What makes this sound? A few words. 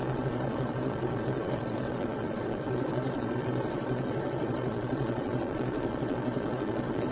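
sewing machine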